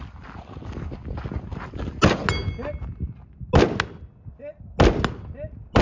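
Four rifle shots fired from the prone position at distant steel targets, spaced about a second to a second and a half apart, starting a couple of seconds in. After the first shot there is a short high metallic ringing.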